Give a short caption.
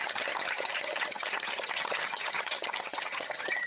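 Audience clapping steadily.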